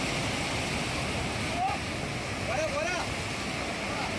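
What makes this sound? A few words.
ocean waves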